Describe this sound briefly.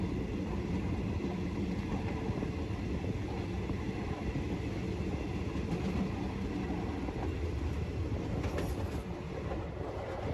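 Passenger train running along the line, its carriage wheels giving a steady rumble with an irregular clickety-clack over the rail joints, heard from the rear of the last carriage.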